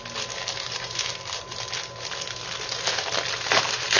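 Small clear plastic bags of diamond-painting resin drills crinkling and rustling as they are handled and shuffled. The crackle is irregular and grows louder over the last second or so.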